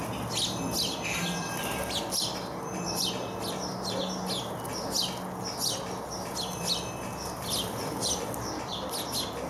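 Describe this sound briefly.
A flock of house sparrows chirping, a busy, continuous run of short chirps with no pause.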